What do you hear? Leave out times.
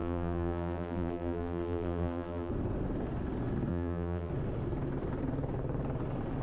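Helicopter engine and rotor running loud and steady close by as the aircraft sets down and sits on the pad.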